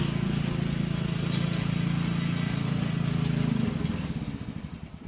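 An engine running steadily at a constant pitch, fading out about four seconds in. A few soft knocks follow near the end.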